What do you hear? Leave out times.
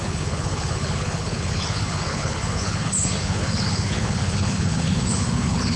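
Outdoor ambience.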